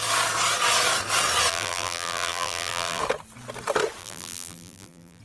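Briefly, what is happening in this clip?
Hand-cranked ice auger boring through lake ice.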